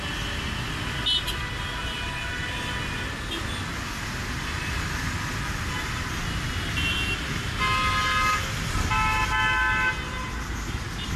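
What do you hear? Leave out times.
Congested road traffic on wet pavement: a steady rumble of engines and tyres, with car horns honking now and then.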